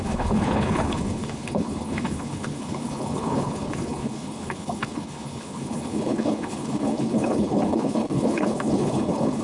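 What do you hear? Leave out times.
Distant thunder rumbling in two long rolls.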